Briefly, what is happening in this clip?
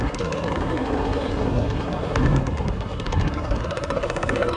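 Motor scooter engine running, its pitch rising and falling.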